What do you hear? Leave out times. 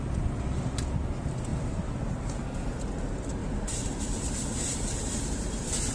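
Steady road and engine noise of a car driving at low speed, heard from inside the cabin.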